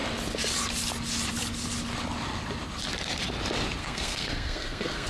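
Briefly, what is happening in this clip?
Light clicks, knocks and rustling from an angler handling his landing net and tackle as he brings a netted fish in to the bank.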